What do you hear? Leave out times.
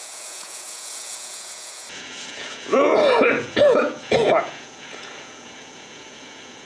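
Small gas torch flame hissing steadily as it heats a solder joint fluxed with phosphoric acid.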